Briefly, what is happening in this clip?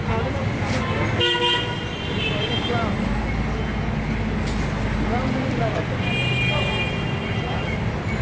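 Busy street traffic with vehicle horns honking.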